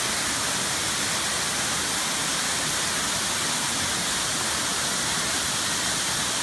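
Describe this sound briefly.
Nugget Falls, a large waterfall, pouring down rock ledges and crashing onto rocks and shallow water: a loud, steady rush of falling water with no breaks.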